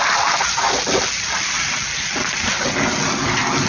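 Water from an open garden hose, with no nozzle, splashing steadily onto an outdoor mat and the concrete beneath it as the dirt is rinsed off.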